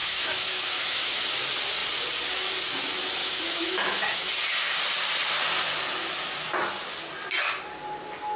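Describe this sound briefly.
Flat beans sizzling in a hot metal kadai while a metal spatula stirs them.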